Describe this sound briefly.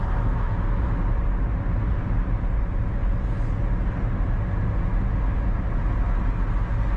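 Car cabin noise while driving at steady speed: a continuous low rumble of engine and tyres on the road, with a faint steady hum and a few mild swells as other traffic goes by.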